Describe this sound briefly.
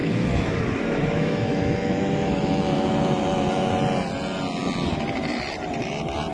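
Quad bike (ATV) engines running off-road, their pitch wavering up and down as the riders work the throttle.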